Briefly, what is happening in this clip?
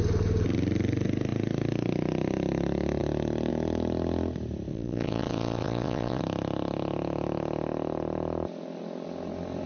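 A homemade reverse trike's 185 cc engine running steadily under way, heard close up with road and wind noise.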